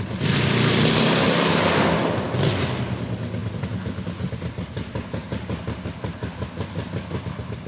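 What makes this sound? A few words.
motorcycle engine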